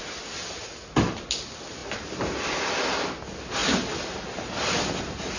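Two sharp knocks a little over half a second in, then several softer rushing, rustling swells, the sound of things being handled and moved about in a small room.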